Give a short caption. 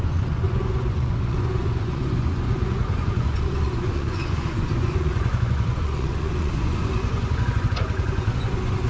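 Motorcycle engine running at low speed in slow, congested street traffic, a steady low thudding throughout.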